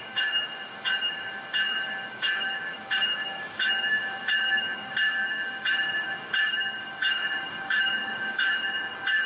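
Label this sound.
train bell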